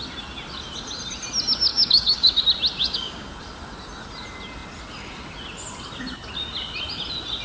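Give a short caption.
Birds chirping and trilling on and off over a steady low background hiss.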